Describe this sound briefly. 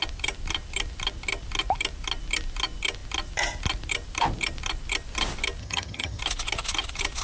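A clock ticking steadily, with a faint low hum under it for most of the stretch and a few louder single clicks among the ticks.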